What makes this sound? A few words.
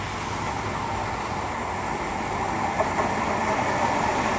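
tram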